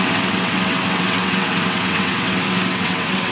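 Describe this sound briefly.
Ride-on lawn mower's engine running steadily under mowing load, its level slowly falling as the mower moves away.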